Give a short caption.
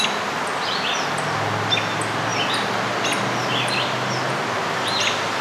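Outdoor ambience.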